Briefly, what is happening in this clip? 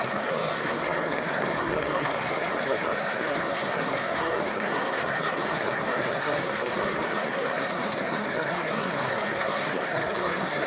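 Lego 9V train motor running with its wheels rolling on plastic track, heard close up from on board the train: a steady, even whirring rattle.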